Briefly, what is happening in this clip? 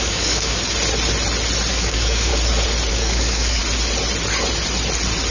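Sliced onions and spices frying in oil in an aluminium karahi: a steady sizzle with a few faint pops.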